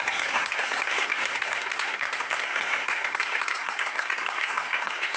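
Audience applauding, many people clapping together at a steady level.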